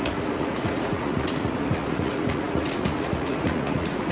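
Stainless-steel rolling pin rolling out paratha dough thin on a round board: a steady low rumble with light, irregular clicks.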